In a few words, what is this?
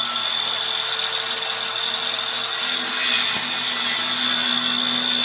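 table saw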